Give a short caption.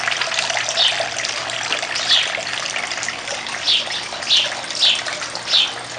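Tiered garden fountain trickling and splashing steadily.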